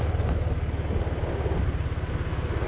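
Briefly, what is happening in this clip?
Motor scooter engine running while riding off and cruising, with wind and road noise.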